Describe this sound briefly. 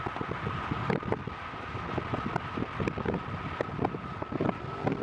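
Highway driving noise from a moving car: a steady rush of tyre, road and wind noise with frequent short crackles on the microphone.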